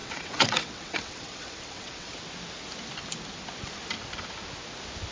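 Huskies' claws and paws clicking and knocking against wooden fence boards as they jump and scrabble up it, with the loudest cluster of knocks about half a second in. Under it runs a steady outdoor hiss of rustling leaves.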